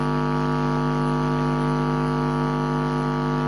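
Steady electrical hum with several pitches stacked together, unchanging throughout, over a faint hiss.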